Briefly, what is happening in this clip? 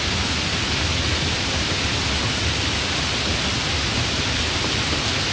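Steady rain: an even, high hiss with no single drops or claps standing out.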